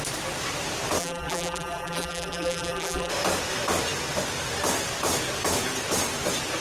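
Sharp knocks and slaps, about a dozen at uneven spacing and often in pairs, from a poultry butcher working a chicken carcass on a steel counter while he skins it by hand. Under them runs a steady background noise.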